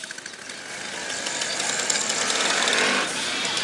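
A dense, rapid crackling rattle of noise, without clear pitch, in the closing sound texture of an experimental track. It swells louder from about a second in.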